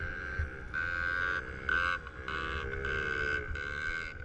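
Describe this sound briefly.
Small dirt bike engine running along a dirt motocross track, its pitch rising and falling over and over as the throttle is opened and eased off.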